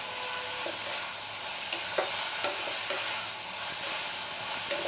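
Chopped bottle gourd with spices sizzling in oil in a kadai while a spatula stirs it, with a few soft scrapes and knocks of the spatula against the pan. The vegetables are being fried down with the spices over a medium flame.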